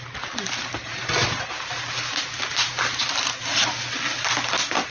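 Plastic bags and packing wrap crinkling and rustling as they are pulled out of a cardboard box, with irregular crackles. The sharpest crackle comes about three seconds in.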